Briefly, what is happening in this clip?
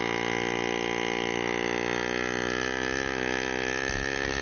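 The boat's 12 hp 250cc two-stroke engine running steadily.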